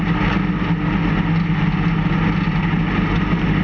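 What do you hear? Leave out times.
Engine of a snowplow vehicle running steadily as it pushes snow with its front blade: an even, unchanging drone.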